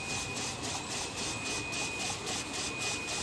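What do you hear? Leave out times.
Paper cup inspection machine running.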